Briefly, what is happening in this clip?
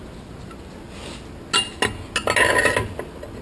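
Metal-on-metal clinks and knocks as an aluminum plate is fitted and seated into an aluminum Toyota A340 automatic transmission case: a string of sharp separate clinks.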